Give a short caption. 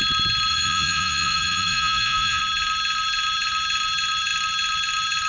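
Electric warning bell of a pedestrian railway crossing ringing continuously while the red pedestrian light is on, signalling that a train is approaching and the crossing is closed.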